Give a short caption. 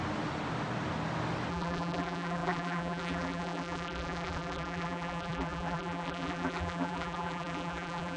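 Steady roar of heavy freeway traffic heard from above.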